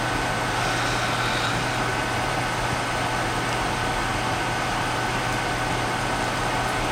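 Steady low hum with an even hiss from running equipment, unchanging throughout, with no distinct clicks or other events.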